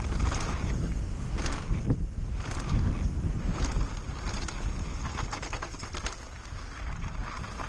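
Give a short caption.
Giant Reign mountain bike descending a wet, rocky dirt trail: tyres rumbling over dirt and gravel, wind on the microphone, and constant knocks and rattles from the bike over the bumps, with a few brief lulls.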